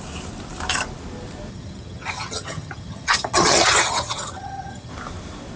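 Short rustling and crunching of paper kindling and dry coconut shells being handled while a small fire is being lit, the loudest stretch about three seconds in.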